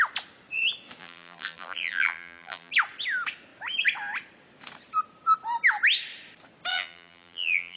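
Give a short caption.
Bird-of-paradise (cendrawasih) calling.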